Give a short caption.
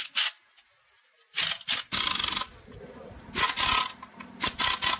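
Short bursts of scraping noise, about a dozen in quick irregular succession, from hand work on metal gearbox parts.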